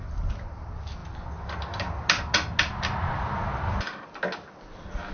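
Clicks and clatter from handling a Bosch GKT 18V-52 GC cordless plunge saw as its bevel angle is adjusted, with a cluster of sharp clicks near the middle. The saw is not running; its battery is not fitted.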